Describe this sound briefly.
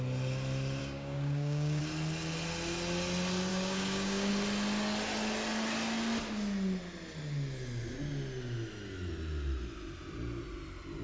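MK4 Volkswagen 1.8T 20-valve turbocharged four-cylinder making a full-throttle pull on a chassis dyno.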